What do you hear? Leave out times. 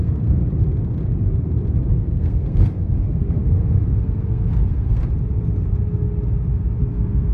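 Cabin noise inside an Airbus A320 rolling on the runway after landing.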